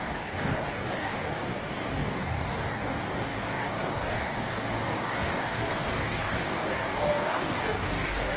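City street traffic: a steady wash of cars and trucks driving past, tyres hissing on wet pavement. A heavier vehicle rumbles by near the end.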